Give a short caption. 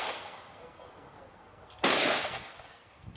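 Rifle gunfire on a shooting range's firing line.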